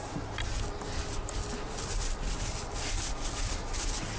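Paint roller spreading contact adhesive onto a rough OSB roof deck, its nap rasping across the boards in repeated back-and-forth strokes.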